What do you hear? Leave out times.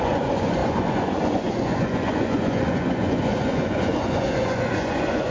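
Norfolk Southern SD70ACe diesel locomotive sounding its horn as it passes.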